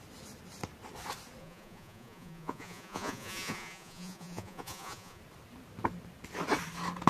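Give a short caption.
Pages of a paperback colouring book being turned and pressed flat by hand: faint paper swishes, three of them, with a few light ticks in between.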